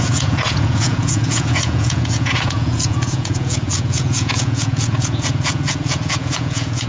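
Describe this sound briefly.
Rapid back-and-forth abrasive scrubbing on a part, like hand sanding during restoration.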